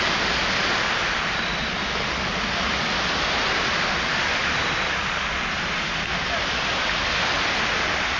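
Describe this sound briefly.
Loud, steady rushing of wind and waves at the shoreline, an even noise that never breaks or changes level.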